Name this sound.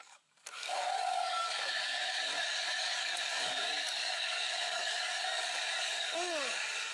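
toy toilet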